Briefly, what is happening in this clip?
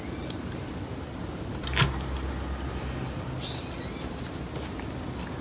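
A few soft clicks of a metal fork against a wooden plate.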